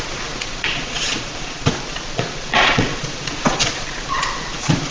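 A puppy's paws shifting on a cardboard box, making a series of short, scattered taps and scrapes.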